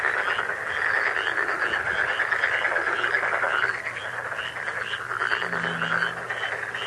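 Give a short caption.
Countryside ambience: a continuous chorus of frogs calling.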